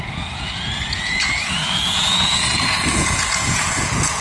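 Radio-controlled car's motor whining as it speeds up, the pitch rising over the first few seconds and then holding steady, over the low rumble of its wheels rolling on asphalt.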